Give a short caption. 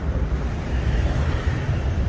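Wind buffeting the microphone over a steady hiss of rain and street traffic outdoors.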